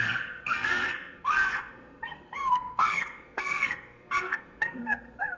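An animal's high-pitched cries: a string of short yips and whimpers, each rising then falling in pitch, about two a second, getting shorter toward the end.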